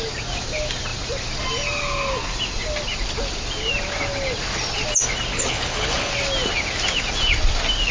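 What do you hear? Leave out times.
Outdoor birdsong: many small chirps all through.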